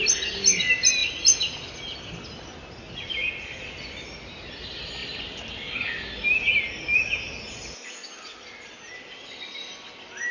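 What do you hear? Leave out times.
Outdoor ambience of many small songbirds chirping and singing in overlapping bursts.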